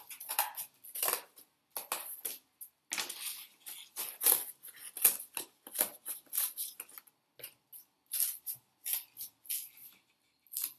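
Scissors cutting through thick corrugated box cardboard: a run of short, scraping snips, about two to three a second, with brief pauses. The cardboard is hard to cut.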